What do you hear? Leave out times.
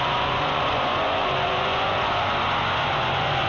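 Competition pulling tractor's engine run flat out while hauling the weight sled down the track: very loud.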